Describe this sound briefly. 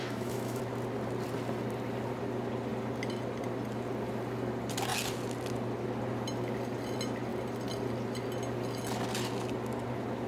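Steady low hum of the room.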